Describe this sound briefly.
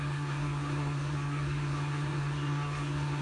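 Outboard motors on a speedboat, 40 hp Yamahas among them, running together at a steady high cruising speed, with the rushing wash of the wake underneath.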